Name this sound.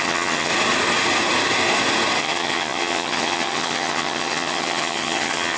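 hair dryer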